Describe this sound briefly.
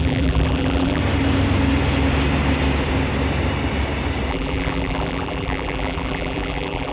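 DD51 diesel-hydraulic locomotive, with its twin V12 diesel engines, slowly notching up to accelerate at the head of a container freight train as it passes.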